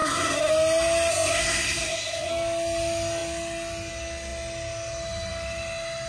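Electric motor and propeller of an Eclipson Helix 3D-printed RC flying wing whining at a steady pitch as it is hand-launched. The pitch steps up slightly about a second in, then the whine fades steadily as the plane flies away.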